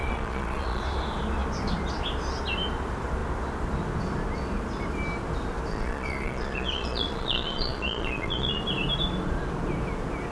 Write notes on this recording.
at the edge of opencast Tagebau Hambach, near village Niederzier, bees in a hazelnut tree, distant traffic, (Sony PCM D50)